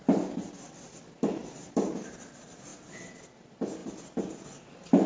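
Marker pen writing on a whiteboard: a run of irregular short strokes.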